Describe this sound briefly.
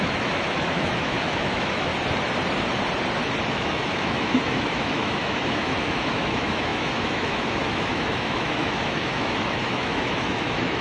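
Steady rain falling.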